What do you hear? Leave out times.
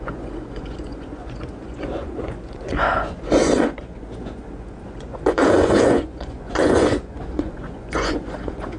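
Noodles being slurped from a bowl of spicy soup.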